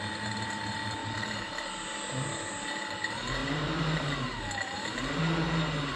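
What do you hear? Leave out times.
An electric fin thruster's 65161 brushless motor spinning its ducted propeller in the air gives a high whine. It spins up quickly and holds steady.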